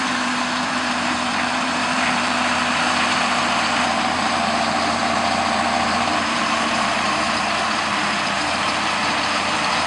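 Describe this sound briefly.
John Deere tractor running steadily while pulling a Lely Welger RPC 445 Tornado baler-wrapper through a silage field: a constant engine drone mixed with the baler's mechanical noise.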